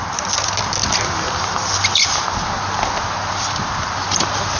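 Scattered clicks and light knocks of fishing tackle being handled as the angler lifts his pole and brings out the landing net, the loudest a sharp clack about two seconds in.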